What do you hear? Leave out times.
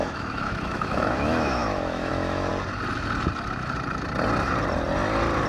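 Motorized bicycle's small engine running hard under way. Its pitch rises and falls several times as the throttle is opened and eased.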